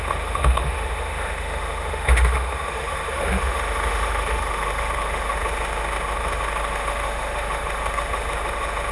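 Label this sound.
diesel engine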